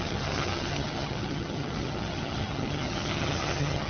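Pacific surf breaking and washing against a dark lava sea cliff and arch, a steady rushing wash, with wind gusting on the microphone, most strongly a little before the end.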